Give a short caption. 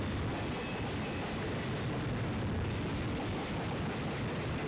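Double-stack container freight train rolling past close by: a loud, steady rush and rumble of steel wheels on rail, with wind on the microphone.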